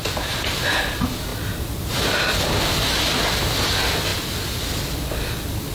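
Soft rustling of a duvet and bed sheets as someone pushes back the covers and climbs out of bed, in swells over a steady low hum.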